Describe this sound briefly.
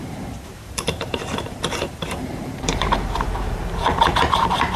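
Machined aluminium two-stroke crankcase halves being handled and fitted together on their studs: metal clicks and scrapes, a few scattered knocks.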